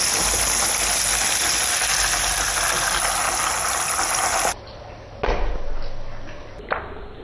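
Breaded chicken fillet frying in a pan of hot oil: a steady sizzle that cuts off about four and a half seconds in. Then two sharp knocks, about a second and a half apart.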